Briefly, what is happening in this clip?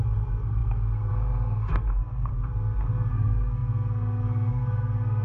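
John Deere 200 excavator's diesel engine running steadily with a deep drone as the bucket digs in pond mud.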